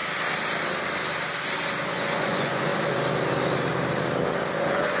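A motor engine running steadily in the background, an even drone without breaks.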